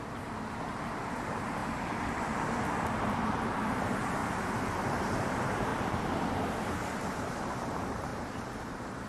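A road vehicle passing: a rushing noise that builds over a few seconds, is loudest around the middle, and fades away.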